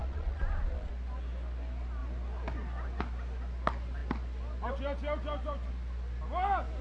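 Beach tennis rally: four sharp hits of solid paddles on the ball, roughly half a second apart, followed by short shouts from players and crowd as the point is won.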